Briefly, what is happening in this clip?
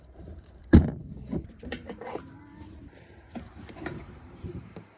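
Scattered light clicks and handling noises as a hand works the metal hook of a boat trailer's winch strap.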